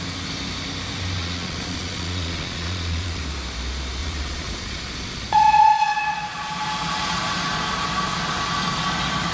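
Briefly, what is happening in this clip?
Railway train.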